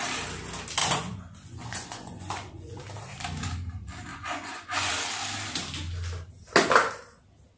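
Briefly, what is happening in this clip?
Handling noises: plastic toy packaging rustling in uneven stretches while small toy cars are set down on a table.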